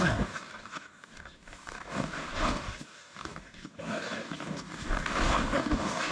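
Hikers' footsteps on a trail, with their gear rustling: uneven crunching steps that swell and fade.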